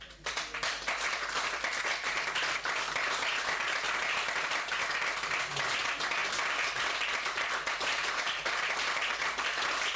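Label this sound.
applause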